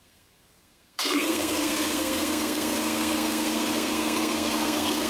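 Oil-lubricated air compressor switched on, starting about half a second in and running steadily as it pumps up its tank, then cutting off suddenly near the end.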